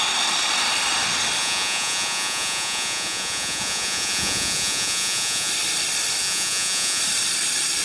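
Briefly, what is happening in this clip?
Steam locomotive 3801, a streamlined NSW 38 class Pacific, letting off a loud, steady hiss of steam.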